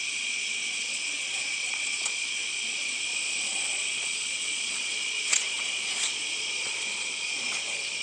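Steady high-pitched chorus of insects, such as crickets, in the woods, with a few faint clicks, the loudest about five and a half seconds in.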